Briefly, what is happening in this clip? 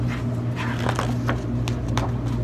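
Pages of a large hardcover picture book being handled and turned: a few short paper rustles and soft taps.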